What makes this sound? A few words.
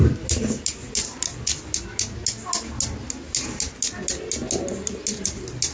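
paintbrush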